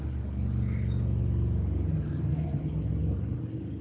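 A low engine rumble, steady with a slight shift in pitch partway through, easing off near the end.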